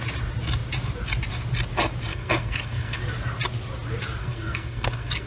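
Small embroidery scissors cutting through a folded double layer of lining fabric: faint, irregular snips.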